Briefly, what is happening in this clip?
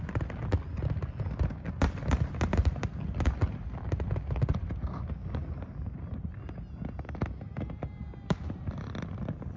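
Large fireworks display: a rapid, continuous barrage of bangs and crackling.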